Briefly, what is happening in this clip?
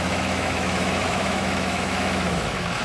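2003 Massey Ferguson 4345 tractor's Perkins four-cylinder diesel engine running steadily as the tractor is driven.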